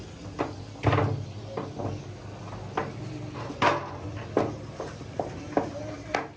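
Irregular knocks and clatters of kitchen utensils and cookware, about a dozen sharp strikes with short ringing tails, over a steady low hum.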